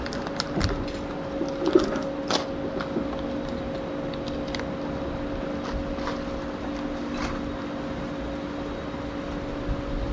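A steady machine hum, even in pitch, with a few light clicks and taps over it; the sharpest is a little over one and a half seconds in.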